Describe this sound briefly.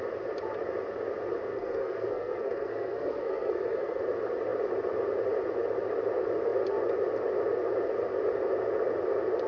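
Yaesu FT-710 HF transceiver's speaker giving a steady rushing static on the 10-metre band, noise that the owner puts down to spikes from his solar inverter.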